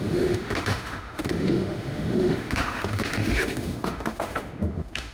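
Skateboard wheels rolling back and forth across a mini ramp, the rumble swelling and fading with each pass, broken by sharp clacks of the board and trucks on the ramp. A little after four seconds comes the loudest clack as the board comes out from under the rider and rolls away.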